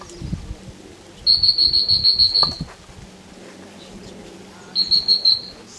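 Dog-training whistle blown in two runs of rapid short toots at one shrill high pitch, the second run shorter: the kind of signal a handler uses to call a retriever in.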